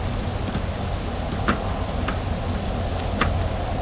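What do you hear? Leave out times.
Steady high-pitched chorus of night insects, with scattered faint sharp clicks of white-tailed deer crunching corn.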